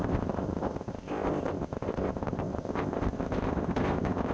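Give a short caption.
Loud wind noise buffeting a phone microphone, uneven and gusting.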